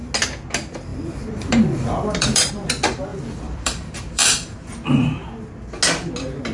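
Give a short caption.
Scattered metallic clicks and clinks of hand tools and parts on a scooter's rear brake and exhaust assembly, irregular.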